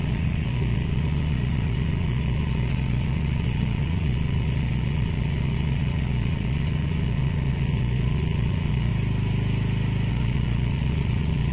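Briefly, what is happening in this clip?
An engine idling steadily: a loud, even, low hum that holds the same pitch and level throughout.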